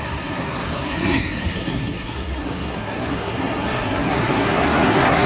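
Traffic passing on a busy multi-lane road: tyre and engine noise that swells toward the end as a vehicle draws close. A vehicle horn starts right at the end.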